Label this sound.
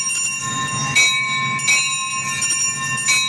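bell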